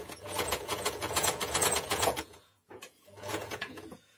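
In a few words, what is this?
sewing machine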